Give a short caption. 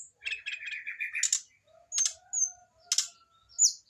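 Brown-chested jungle flycatcher calling: a long run of sharp clicks mixed with short, high chirped and trilled phrases, with brief pauses between. These are the calls of a male stirred up by a female placed beside its cage.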